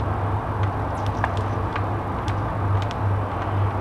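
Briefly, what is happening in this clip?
Spatula and hands working a thin omelette in a nonstick frying pan, folding the egg over a mound of fried rice: scattered light clicks and scrapes on the pan, with a steady low hum underneath.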